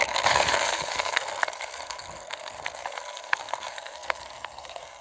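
Gravel and small rocks pouring out of a tipping RC dump truck's bed and clattering down onto rock: a loud rushing clatter that starts about a third of half a second in and slowly fades, with scattered clicks of single stones.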